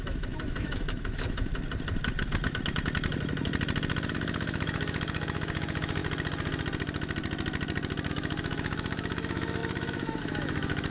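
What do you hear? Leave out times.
Single-cylinder diesel engine of a Kubota two-wheel tractor running hard under load with a fast chugging beat as the tractor churns through deep mud.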